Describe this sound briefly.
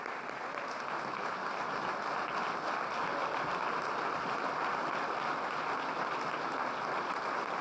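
Audience applauding after a speech.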